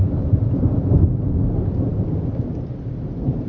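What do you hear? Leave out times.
Thunder.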